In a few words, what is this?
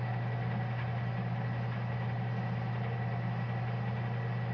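lathe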